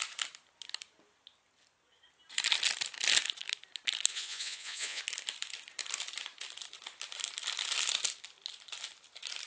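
Plastic film wrapper of a convenience-store onigiri crinkling as it is pulled open and handled. It starts lightly, pauses about one and a half seconds in, then crinkles heavily for several seconds before easing off near the end.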